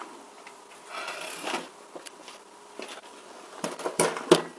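Handling noise from a DVD player's sheet-metal chassis and plastic front panel as it is gripped and turned over: a brief scraping rustle about a second in, then scattered clicks and knocks, the loudest near the end.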